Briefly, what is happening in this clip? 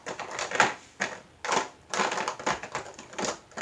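Small clear plastic diamond painting drill containers clicking and clattering against each other and the hard plastic storage case as they are set into its slots: a string of short, irregular clicks.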